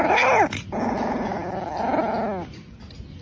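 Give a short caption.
Rottweiler puppy growling as it play-bites a hand, in two bouts of small, wavering growls with a short pause between.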